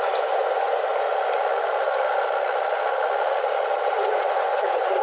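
JCB 3DX backhoe loader working, its diesel engine running steadily, heard thin and hissy with no deep rumble.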